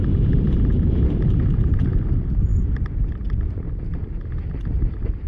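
Fat-tire snow bike ridden over packed snow, heard from a camera on the bike or rider: a dense, steady low noise of wind on the microphone and tyres on snow, with scattered light rattling clicks from the bike. It eases off a little about halfway through.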